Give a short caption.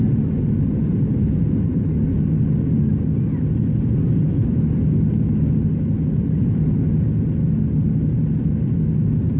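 Cabin noise of a Boeing 737-800 taxiing.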